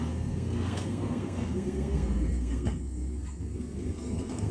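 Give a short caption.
GAZelle Next minibus's Evotech four-cylinder engine, running on liquefied petroleum gas, pulling away and getting louder, heard from inside the passenger cabin with low road rumble.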